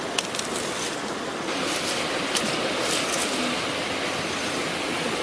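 Crickets frying in a wok over a wood fire: a steady sizzle with scattered sharp pops and crackles, growing brighter about one and a half seconds in.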